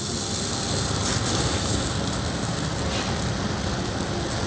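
Small zeolite filter granules pouring from a plastic jerrycan through a spout into a clear plastic filter cup: a steady trickling hiss of falling grains.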